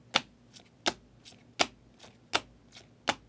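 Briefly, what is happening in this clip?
Hard plastic top loaders holding trading cards clicking against each other as they are handled.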